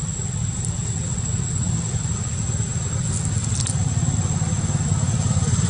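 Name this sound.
engine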